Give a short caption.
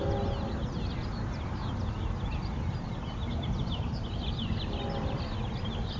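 Birds chirping steadily over a low wind rumble, while a distant approaching locomotive's air horn sounds a multi-tone chord several times in long and short blasts.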